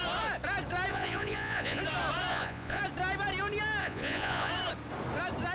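A crowd of men shouting slogans together in rhythm, over the steady low rumble of running engines.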